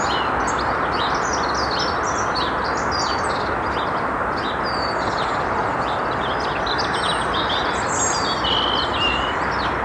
The Drive High Street Little Moor Highbury Brentwood Avenue Fairfield Road
The dawn-lit moon
hangs
in the cold of the frosted dawn
Motorway sound is unrelenting
Sparrows chat and robin sings
inside the traffic’s seething
England, United Kingdom, 1 March